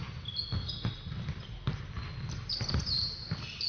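A basketball dribbled on an indoor gym floor, bouncing about twice a second, with short high sneaker squeaks on the court.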